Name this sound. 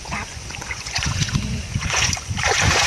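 water splashing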